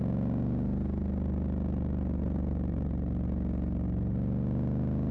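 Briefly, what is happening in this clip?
Triumph Scrambler 1200 XC's 1200 cc parallel-twin engine on the move.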